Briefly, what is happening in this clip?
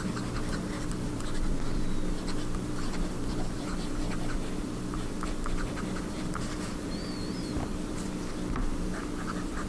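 Sailor 1911S fountain pen with a zoom nib scratching across notebook paper in short, irregular writing strokes.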